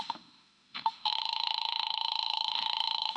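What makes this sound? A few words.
telephone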